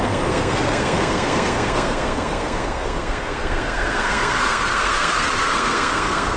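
Ocean surf: a steady wash of waves, with one wave surging up louder about four seconds in and fading away near the end.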